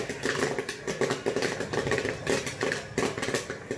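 Popcorn machine running: irregular sharp pops and clicks, typical of kernels popping in the kettle, over a steady hum from the machine and its gas burner.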